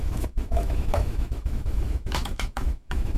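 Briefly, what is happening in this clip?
Hands handling a clear stamp on a stamping press: a few light clicks and taps.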